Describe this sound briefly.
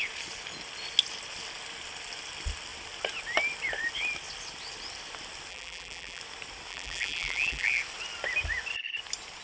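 Batter-coated egg pieces deep-frying in hot oil in a metal wok, a steady sizzle.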